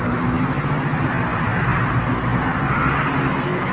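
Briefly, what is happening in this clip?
Steady city road traffic: cars passing on a multi-lane road.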